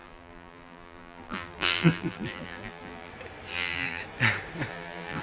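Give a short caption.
A man's muffled grunts and sharp breaths in short, irregular bursts, his mouth and nose sealed under a covering of webbing.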